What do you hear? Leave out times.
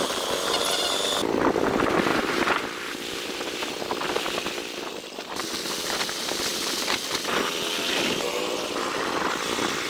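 Honda motorcycle running at road speed while being ridden, its engine hum under a steady rush of air and road noise. The sound changes abruptly a few times.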